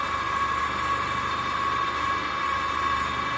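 Sieg SX2.7 bench mill running at about 1,020 RPM with a steady high whine while its 3/4-inch end mill takes a light cut in an aluminium bar fed by hand; a low hum comes in just after the start.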